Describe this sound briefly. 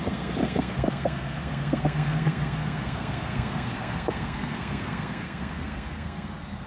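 Outdoor city ambience: a steady hum of distant road traffic.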